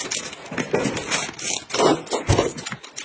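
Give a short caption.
Noodles slurped from a bowl in many irregular bursts, with chewing and the crinkle of plastic snack wrappers.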